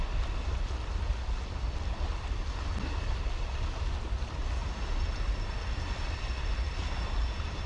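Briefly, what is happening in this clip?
Steady rush of a shallow, rocky creek flowing past, with a low wind rumble on the microphone.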